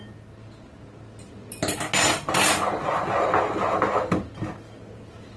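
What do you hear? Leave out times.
A metal fork clinks several times against ceramic bowls as an egg-coated croquette is lifted and dropped into breadcrumbs. After a quiet pause comes a longer scratchy rustle with a few more clinks as the croquette is rolled in the breadcrumbs.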